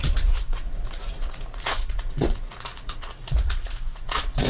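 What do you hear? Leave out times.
Foil trading-card pack wrapper crinkling and tearing as a pack is opened by hand, with cards being handled: a run of irregular crackles.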